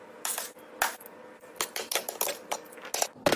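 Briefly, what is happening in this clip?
Metal tongs clinking and scraping against the metal inner pot of an electric pressure cooker while lifting and pulling apart braised short ribs: many sharp clinks, with two brief louder scraping bursts.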